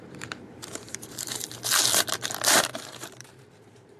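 A foil trading-card pack wrapper crinkling and tearing open, loudest in two bursts about two seconds in, with lighter rustling around them.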